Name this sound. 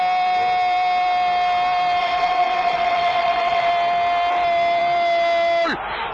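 commentator shout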